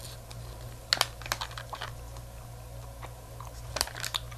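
Chewing dried fruit, with scattered light clicks and crackles from a clear plastic snack tray being handled, several close together about a second in and again near the end, over a low steady hum.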